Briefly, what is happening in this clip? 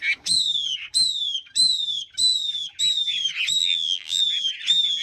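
Caged songbirds singing.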